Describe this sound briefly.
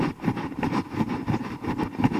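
Steady, fluttering wind and handling noise on the microphone of a hand-held action camera carried by a jogger on the run.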